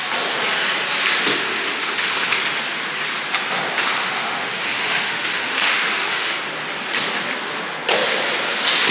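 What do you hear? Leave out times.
Ice hockey play in an indoor rink.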